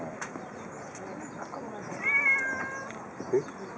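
A domestic cat meowing once, a single call of about a second that starts about one and a half seconds in.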